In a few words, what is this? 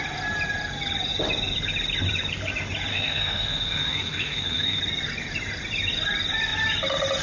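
frying pan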